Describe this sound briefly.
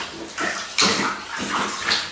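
Bath water splashing and sloshing in a bathtub as a toddler is washed, in a series of short irregular bursts, mixed with the toddler's brief vocal sounds.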